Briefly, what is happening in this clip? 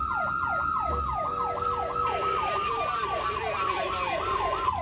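Fire and rescue response sirens sounding continuously.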